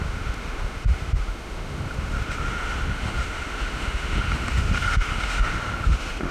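Water rushing and splashing along the hull of a Hobie sailing kayak under way in choppy water, with a few short, dull low thumps as waves slap the hull.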